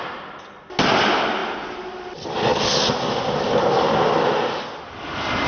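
Laptop lithium-ion battery pack exploding in thermal runaway after being forced to fail by heating: a sharp bang, a second bang about a second and a half later, each dying away, then a steady rushing hiss of the burning, venting cells. Near the end a jet airliner's engine noise rises.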